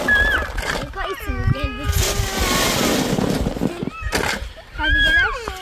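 A cat meowing several times in short, high, arching calls, with a few sharp thuds from digging in dry soil.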